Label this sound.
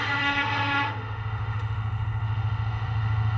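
diesel locomotive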